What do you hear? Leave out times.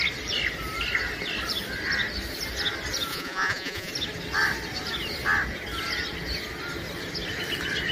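Many birds chirping and calling at once, faint, over a steady low outdoor hum.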